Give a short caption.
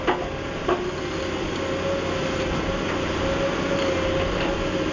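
Komatsu PC210 hydraulic excavator working: its diesel engine runs steadily with a high, slightly wavering whine, and a lower tone comes and goes as the load changes.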